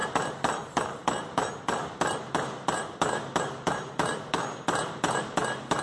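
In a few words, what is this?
rubber mallet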